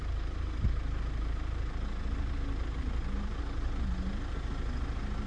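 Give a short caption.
Mahindra Thar engine running at low, wavering revs as the 4x4 crawls up a loose sand slope in four-wheel-drive low, under a steady deep rumble.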